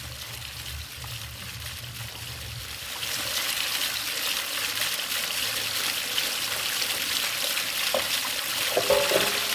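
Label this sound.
fountain water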